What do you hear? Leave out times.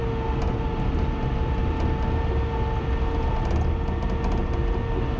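Cat D5N XL crawler dozer running under load while pushing dirt with its blade: a steady diesel engine drone with a held whine over it and faint, scattered clatter from the steel tracks.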